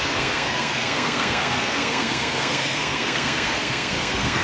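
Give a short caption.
Heavy storm rain pouring steadily, a constant dense hiss.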